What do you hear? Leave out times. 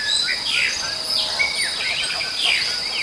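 Outdoor ambience of many birds chirping and calling over a steady high-pitched insect drone.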